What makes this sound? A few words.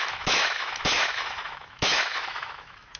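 carbine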